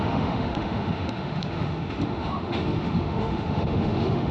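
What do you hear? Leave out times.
A vehicle driving slowly over a rough dirt track: its engine running under the steady rattle and knocking of the body and suspension over the bumps.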